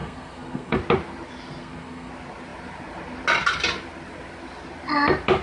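Spatula knocking and scraping against a stainless steel mixing bowl while scooping thick cake batter: two quick clinks near the start, two more about half a second in, then a short cluster about three and a half seconds in and another near the end.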